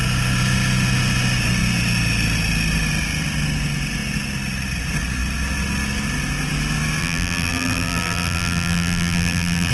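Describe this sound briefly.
Motorcycle engine pulling uphill, its pitch climbing through each gear and dropping back at the shifts, over a steady rush of riding noise.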